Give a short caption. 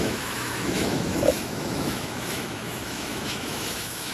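Water from a garden hose spraying hard onto an orchid's leaves and pseudobulbs, a steady hissing splash, to wash scale insects off the plant without insecticide.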